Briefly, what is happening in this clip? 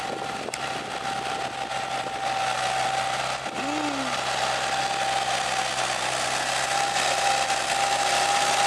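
Small Kumiai ST2620 diesel tractor engine running under way, getting louder as it comes close.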